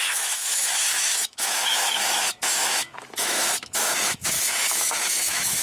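Aerosol can of brake cleaner spraying onto old drum brake shoes and hardware, a loud hiss in about six bursts, each a second or so, with brief breaks between.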